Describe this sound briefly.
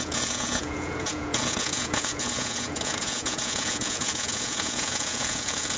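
Wire-feed welder arc crackling as it welds over the cut end of a 1-inch steel wire rope to seal the strands against fraying.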